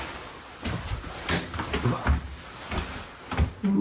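Scattered clacks and knocks, with a heavier thump a little over two seconds in, as a folding bathroom door is opened.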